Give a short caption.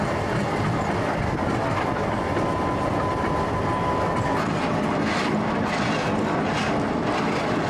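Snowdon Mountain Railway diesel rack locomotive running close by with a steady engine note.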